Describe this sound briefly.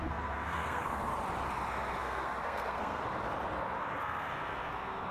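A steady, loud rushing noise with a low rumble underneath.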